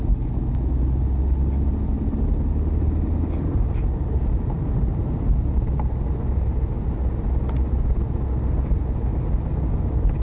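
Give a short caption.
Steady low rumble of a car driving, heard from inside the cabin: engine and tyre noise on the road, with a few faint ticks.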